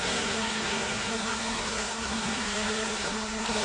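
DJI Air 2S quadcopter hovering close by, its propellers giving a steady buzzing whine whose pitch dips and rises briefly a few times as it adjusts position to come in to land.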